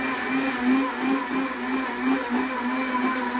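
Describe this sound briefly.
Blendtec countertop blender running at speed, chopping wheatgrass in a little water, with a steady motor whine.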